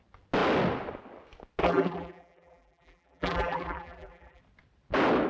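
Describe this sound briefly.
A sustained exchange of gunfire in a 1930s film soundtrack.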